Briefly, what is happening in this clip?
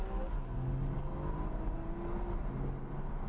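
Porsche Cayman's engine and road noise heard from inside the cabin.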